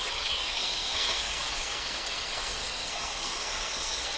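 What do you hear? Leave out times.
Outdoor ambience.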